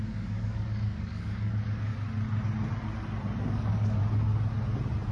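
Steady low engine hum, like a motor vehicle idling, getting a little louder in the second half.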